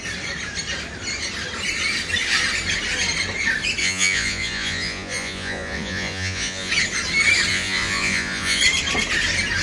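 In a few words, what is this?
birds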